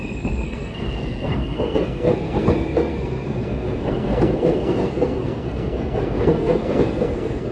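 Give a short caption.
New York City subway J train accelerating out of an elevated station.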